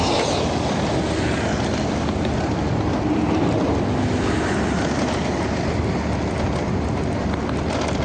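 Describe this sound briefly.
A motor vehicle's engine droning steadily at cruising speed, with road and wind rush, heard from on board as it drives along.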